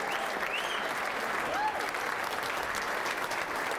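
Audience applauding loudly, with a few voices calling out over it.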